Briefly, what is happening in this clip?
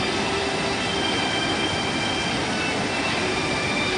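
Mountain stream rushing steadily over boulders and small cascades, with faint voices of people in the background.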